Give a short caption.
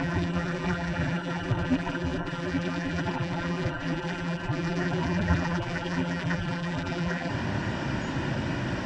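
Steady rush of water flowing through a spillway.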